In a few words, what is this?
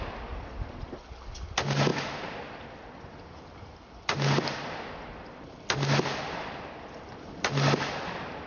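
revolver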